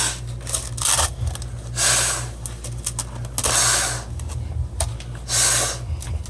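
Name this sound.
Slinky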